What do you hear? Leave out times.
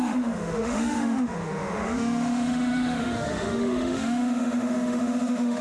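FPV quadcopter's brushless motors and propellers whining, the pitch following the throttle.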